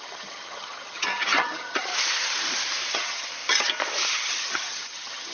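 Turkey meat sizzling in a wide pan as it fries. A long metal ladle scrapes and clatters against the pan as the meat is stirred, starting about a second in and again about three and a half seconds in.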